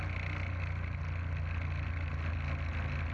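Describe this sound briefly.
Motorboat engine running steadily at cruising speed, with the rush of water and wind as the boat moves.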